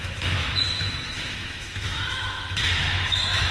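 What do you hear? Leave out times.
Volleyballs being hit and bouncing on a wooden gym floor.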